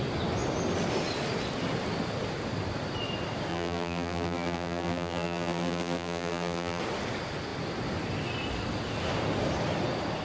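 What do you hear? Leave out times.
Ocean surf.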